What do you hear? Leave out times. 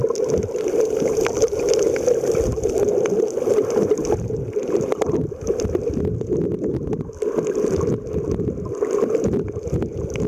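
Muffled underwater noise from a camera submerged while snorkelling.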